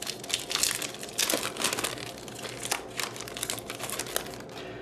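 Foil booster-pack wrapper crinkling and crackling in the hands as the trading cards are pulled out of it, an irregular run of crackles that dies down about four and a half seconds in.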